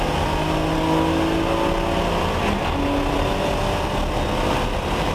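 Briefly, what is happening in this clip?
Porsche race car engine heard from inside the cockpit, accelerating hard from about 65 to 158 mph.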